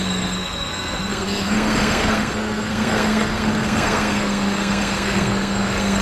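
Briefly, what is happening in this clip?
Electric motor and propeller of a Pelikan Gama 2100 RC electric motor glider running under power, heard from a camera on board: a steady propeller hum with a high motor whine above it, over rushing airflow.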